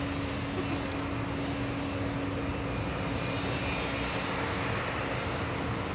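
Aircraft engines running, a continuous rumble and hiss with a steady low hum that fades out about four and a half seconds in.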